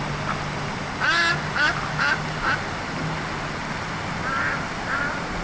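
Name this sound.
duck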